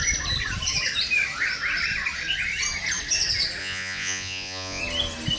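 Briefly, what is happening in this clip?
Caged white-rumped shamas (murai batu) singing in competition: a dense chorus of overlapping whistles and chirps.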